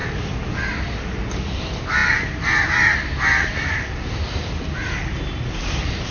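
Crows cawing: several short caws, with a quick run of about five in the middle, over a steady low background rumble.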